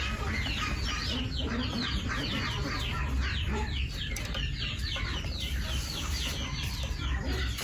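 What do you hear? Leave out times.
Young chicks cheeping continuously.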